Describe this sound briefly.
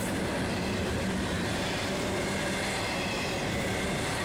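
Intermodal container freight train rolling past: the steady rumble of steel wheels on rail, with thin wavering wheel squeal and light clacking over rail joints.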